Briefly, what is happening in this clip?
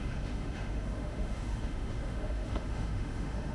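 Steady low rumble of street traffic and buses running at the kerb.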